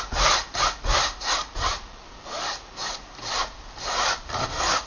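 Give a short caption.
Paintbrush rubbing over textured canvas.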